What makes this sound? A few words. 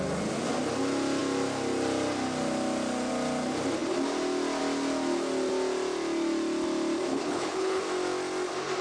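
car engine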